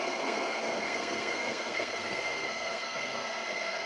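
Small electric food processor with a glass bowl running steadily, its blades mincing chunks of raw chicken breast into a puree. The motor gives a steady, even whine.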